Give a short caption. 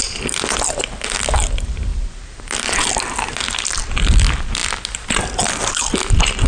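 Raw basmati rice grains crunched and chewed close to a clip-on microphone: a dense, uneven run of small crackling cracks.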